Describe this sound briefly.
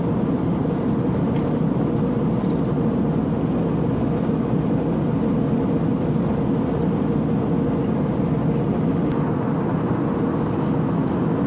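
Steady cabin drone of an Airbus A320 in flight, heard from inside the cabin: engine and airflow noise with a steady hum running through it.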